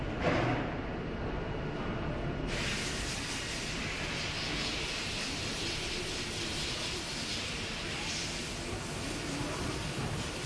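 A short hiss about half a second in. Then a loud steady hiss starts suddenly about two and a half seconds in and keeps on, from the robot-loaded Brother TC-32B CNC tapping cell.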